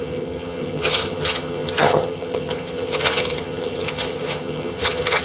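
Plastic candy wrapper being handled and crinkled, a scatter of short crackles with the sharpest one about two seconds in. A steady hum tone runs underneath.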